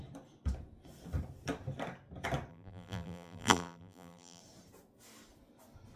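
Rummaging: a run of about ten knocks and clatters as small objects are picked up and put down, the loudest about three and a half seconds in.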